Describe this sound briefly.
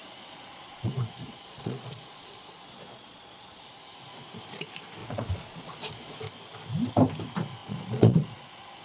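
A cardboard shipping box lined with foam packing being handled and moved off a wooden workbench.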